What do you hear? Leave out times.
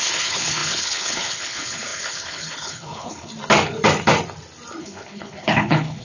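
Blended onion-tomato paste sizzling as it is poured into hot butter and oil.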